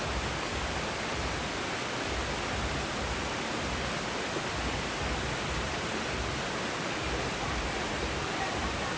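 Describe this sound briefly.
Small waterfall and the rocky cascade below it, falling water making a steady, even rushing sound.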